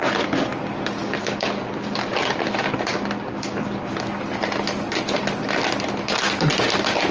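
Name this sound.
plastic pouch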